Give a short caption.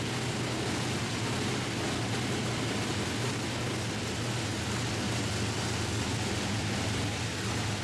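Radial piston aircraft engine running steadily on a ground test stand, a loud even drone with a low hum under a rush of exhaust and propeller noise.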